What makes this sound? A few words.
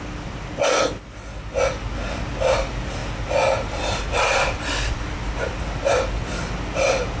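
breathing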